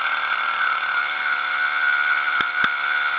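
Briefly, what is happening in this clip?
80cc two-stroke motorized bicycle engine running at riding speed, a steady high-pitched buzz, with frequent clicks and knocks from the bike shaking over the road.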